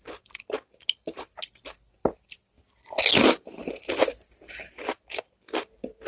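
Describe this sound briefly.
Close-up crunching and chewing as crisp, hollow panipuri shells are bitten and cracked open one after another. A rapid patter of small crackles runs throughout, with a few louder full-mouth bites.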